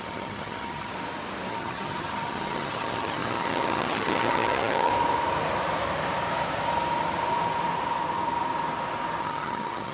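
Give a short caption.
Steady rushing noise of traffic over a town at night.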